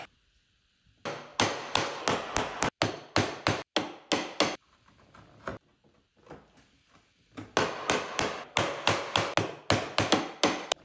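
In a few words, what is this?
mallet and chisel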